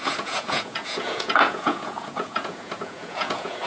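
Hands pressing and tucking stove rope around a small metal tin: rubbing and scraping with small clicks, and one sharper click about one and a half seconds in.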